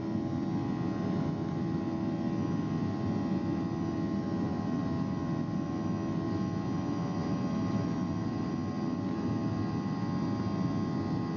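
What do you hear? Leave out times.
Airliner's jet engines at takeoff thrust, heard from inside the cabin.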